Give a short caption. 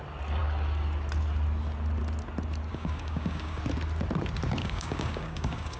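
A horse's hooves drumming on a packed dirt track as it runs past.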